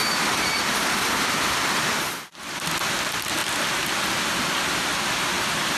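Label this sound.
plastic packet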